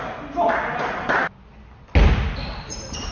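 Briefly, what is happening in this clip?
Table tennis rally.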